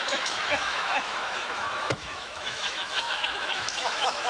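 Banquet audience laughing at a joke, many voices together, with one sharp knock about two seconds in.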